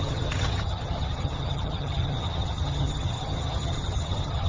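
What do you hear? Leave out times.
Night insects trilling steadily, a high, even chirring, over a constant low rumble.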